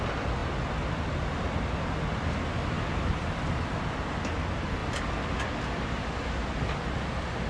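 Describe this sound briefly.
Steady highway traffic noise with heavy diesel truck engines running.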